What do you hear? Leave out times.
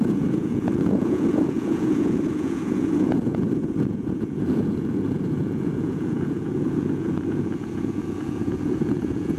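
2021 Yamaha R1's crossplane inline-four engine running at speed on a race track, mixed with heavy wind rush on the bike-mounted camera's microphone.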